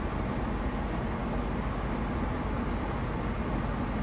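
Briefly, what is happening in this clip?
Compressed-air spray gun hissing steadily as it sprays Cerakote coating, over a constant low hum.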